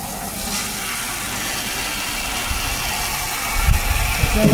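Garden hose spraying water over a jet ski on its trailer: a steady hiss.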